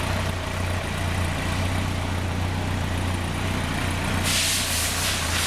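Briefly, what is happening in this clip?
2003 Yamaha YZF-R1's inline-four engine idling steadily with a low hum.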